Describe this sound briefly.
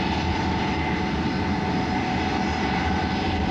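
Xian Y-20 transport's four turbofan engines running at taxi power, a steady high whine of several tones over a low rumble.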